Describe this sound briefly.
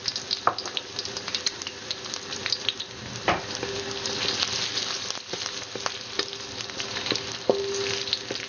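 Minced garlic, shallots and sliced chillies sizzling in hot oil in a steel wok, stirred with a spatula that clicks and scrapes against the pan, with short ringing tones now and then.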